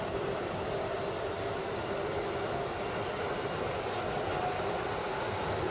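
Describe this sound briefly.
Keikyu electric train running as it gathers speed, with a steady rumble of the running gear and a thin traction-motor whine that climbs slowly in pitch.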